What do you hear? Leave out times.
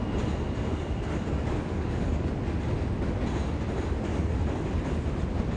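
New York City subway trains running on curved elevated flyover track.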